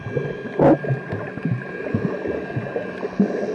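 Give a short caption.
Sound recorded with the microphone under water: muffled, irregular water movement and gurgling, with a few sharp knocks and a steady faint hum underneath.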